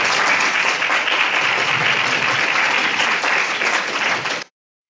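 Audience applauding, many hands clapping at once, cut off suddenly near the end.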